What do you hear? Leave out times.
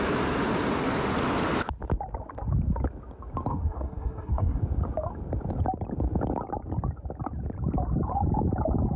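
Creek water rushing.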